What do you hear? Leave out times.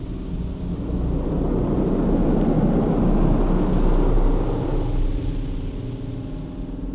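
Automatic car wash dryer blowers heard from inside the car.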